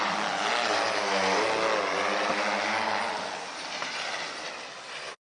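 A motor running with a wavering pitch over a broad hiss, cut off abruptly near the end.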